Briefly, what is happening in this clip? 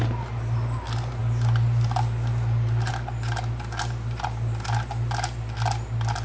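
Plastic three-slot manual knife sharpener being handled.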